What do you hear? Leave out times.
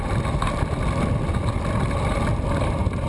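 Steady wind and road noise on a camera riding on a moving recumbent trike: a constant low rumble with a steady drone over it, unchanging throughout.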